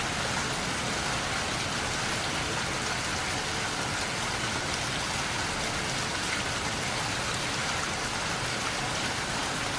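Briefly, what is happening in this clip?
Steady rain pattering on a window pane, an even hiss of drops with no change in strength.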